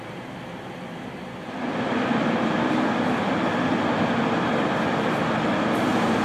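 Steady low background hum. About one and a half seconds in it gives way to the louder, steady diesel drone of a Class 43 HST power car drawing into the platform.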